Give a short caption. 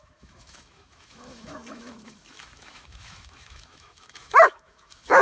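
A dog barking in short, sharp single barks: one bark.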